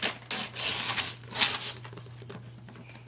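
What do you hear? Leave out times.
Christmas wrapping paper being torn and crumpled off a gift, in repeated rustling bursts with short pauses between them, over a faint steady low hum.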